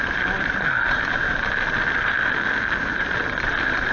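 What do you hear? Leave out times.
Mountain bike rolling down a dirt singletrack: faint tyre-on-dirt noise and small rattles under a steady high hiss.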